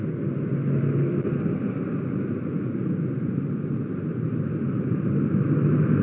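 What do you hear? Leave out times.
Propeller aircraft engines running steadily, with a low hum and a few rises and falls in level.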